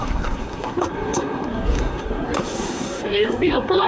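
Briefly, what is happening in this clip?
Seawater splashing and dripping as a mesh catch bag of fish is lifted out of the sea, with scattered knocks and clicks of handling on a boat deck.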